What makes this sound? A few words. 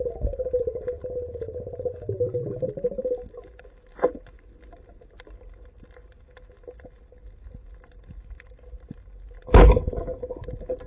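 speargun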